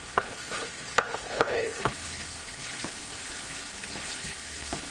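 Shredded pressure-cooked flank steak sizzling in hot oil as it is scraped into a frying pan of onions, peppers and garlic and stirred in. A steady frying hiss runs throughout, with several sharp knocks of the wooden spoon and board against the pan.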